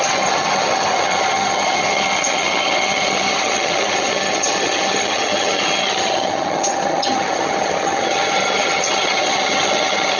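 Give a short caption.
Steady whir of an electric blower motor.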